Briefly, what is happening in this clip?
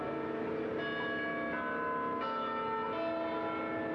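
Bells chiming a tune over city street traffic.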